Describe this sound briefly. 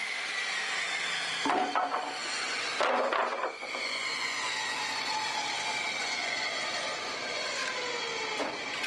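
A portable 10-inch table saw, its motor spinning the blade at about 7,500 RPM, rips through a wooden door jamb. The saw's whine dips in pitch as the blade takes the load and rises again as it eases.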